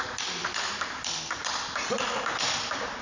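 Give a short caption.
Table tennis rally.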